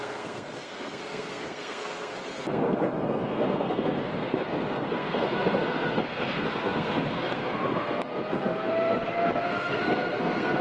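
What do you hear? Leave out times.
Jet airliner engines running with a steady, loud roar.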